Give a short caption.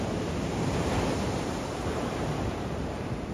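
Ocean surf.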